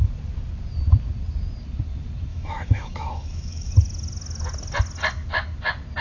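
Turkey yelping: a short call in the middle, then a run of short yelps about three a second near the end. A thin, high, steady tone runs through the middle for about two seconds, and low bumps of handling noise sit underneath.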